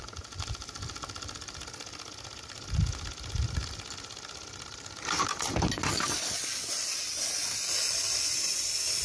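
Small homemade live steam engine running fast, a rapid stream of exhaust beats with low knocks of handling. About five seconds in there is a loud rattling burst, then a steady hiss of escaping steam.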